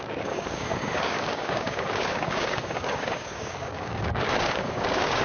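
Wind buffeting a phone's microphone in an open-top convertible on the move, over the car's road noise, with louder gusts near the end.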